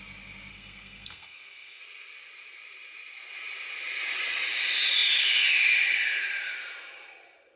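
Vacuum pump running with a steady pulsing hum, switched off with a click about a second in. Then air hisses back into the resin-casting vacuum chamber as the vacuum is released, swelling to its loudest past the middle with a falling pitch and fading out near the end.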